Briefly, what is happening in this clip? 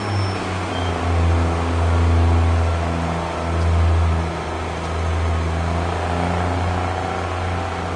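Class 142 Pacer diesel railbus pulling away.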